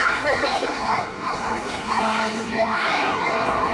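Young children's high-pitched voices, talking and making playful vocal sounds without clear words, sometimes overlapping.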